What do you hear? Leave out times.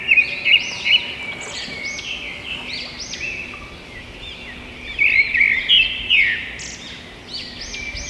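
Birds chirping: many quick, high chirps in clusters with short pauses, fairly faint.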